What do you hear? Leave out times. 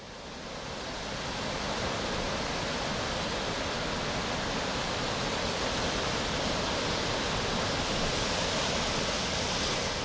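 Ocean surf breaking on a sandy beach.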